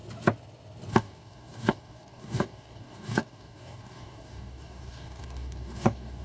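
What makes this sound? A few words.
knife chopping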